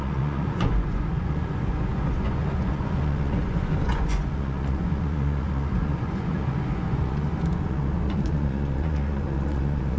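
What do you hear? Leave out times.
Hydraulic excavator's diesel engine running steadily under load while it digs a trench, heard from inside the operator's cab, with a few short sharp knocks.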